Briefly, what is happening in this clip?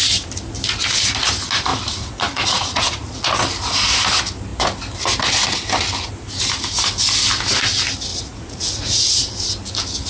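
A sheet of origami paper being handled, folded and creased by hand.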